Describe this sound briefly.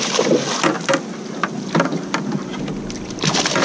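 Water lapping and splashing against a small boat's hull, with scattered knocks and clicks as the fishing rod and landing net are handled, and several short splashy hisses spread through it.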